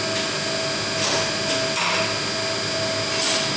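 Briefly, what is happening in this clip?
Relays in a 1971 Flohr Otis relay-type lift controller clicking and clacking in irregular clusters, over a steady machinery hum with a constant high whine.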